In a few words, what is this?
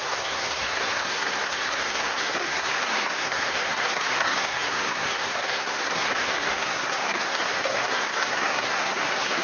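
applause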